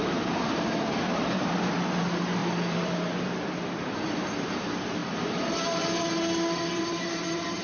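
Amtrak bilevel passenger cars rolling past on the track, wheels rumbling with steady squealing tones that grow stronger about five and a half seconds in.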